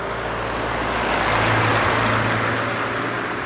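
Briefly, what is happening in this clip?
A road vehicle driving past out of sight.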